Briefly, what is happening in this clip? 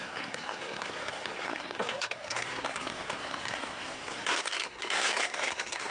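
Rain pattering on a camping tent, a steady hiss with scattered ticks.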